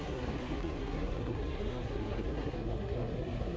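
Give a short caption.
Steady rush of wind buffeting the microphone during a fast bicycle descent, mixed with road noise. Faint wavering whistling tones come and go over it.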